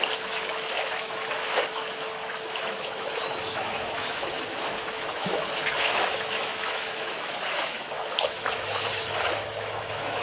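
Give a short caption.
Water splashing and trickling without a break, full of short irregular crackles, with a few faint bird chirps and a thin steady tone that stops and restarts.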